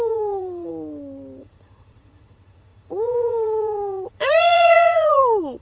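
A cat meowing three times in long, drawn-out meows: the first sliding down in pitch, the second level, the third the loudest, rising and then falling.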